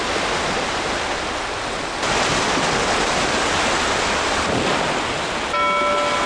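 Steady wash of sea-like noise, growing louder about two seconds in, with a bell struck once about five and a half seconds in that rings for about a second.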